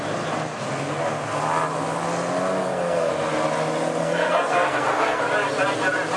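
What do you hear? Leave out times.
Race car engines revving up and down as several cars accelerate and lift off around the bends of a dirt autocross track.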